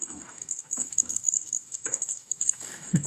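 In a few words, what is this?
kitten claws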